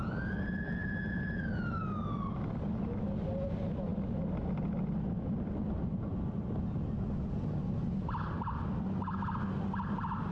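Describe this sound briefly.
Emergency siren sounding in spells over the steady drone of a motorcycle's engine and wind.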